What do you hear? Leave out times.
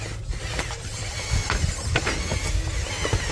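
Hobby Plus Arktos 6x6 RC crawler's electric motor and gearbox whining in short stop-start runs as it crawls over wood and rocks.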